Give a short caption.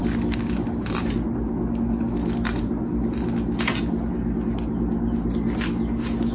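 Fillet knife cutting a perch on a plastic cutting board: scattered small clicks and crackles as the blade works through skin, scales and rib bones. A steady low hum runs underneath.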